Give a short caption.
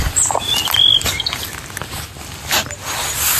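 Footsteps through dry grass and fallen leaves, with irregular crackling and rustling.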